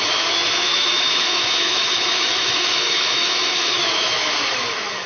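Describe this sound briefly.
VonShef electric hand mixer running on its high speed setting, about 1100 RPM.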